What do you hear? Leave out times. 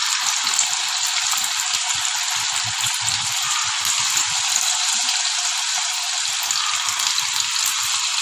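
Batter-coated cauliflower pieces deep-frying in hot oil: a steady sizzle with scattered pops and crackles.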